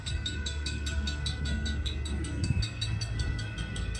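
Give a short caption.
Railroad grade-crossing bell ringing steadily with rapid, evenly spaced strokes, signalling an approaching trolley.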